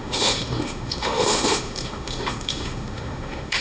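A person eating instant ramen noodles off chopsticks: two loud slurps about half a second and one and a half seconds in, with chewing between, and a sharp click near the end.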